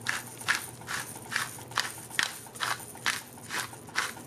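Pepper mill grinding black pepper: a steady run of short, crisp grinding strokes, about two and a half a second, one per twist of the mill.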